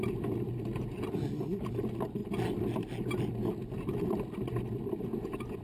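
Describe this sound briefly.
Wheelchair rolling over a dirt and pine-needle trail: a steady low rumble with frequent small clicks and rattles from the wheels and frame.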